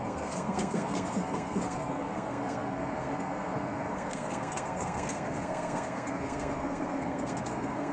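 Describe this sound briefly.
Coal forge fire burning under its air blast: a steady rushing noise with scattered sharp crackles and pops from the coals, as a piece of spring steel heats in the fire.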